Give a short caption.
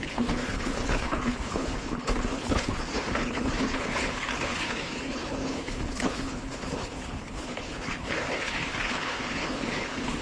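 Mountain bike ridden fast along a rough dirt singletrack: knobby tyres rolling over the dirt with a steady drone, and frequent short rattles and knocks as the bike goes over roots and bumps.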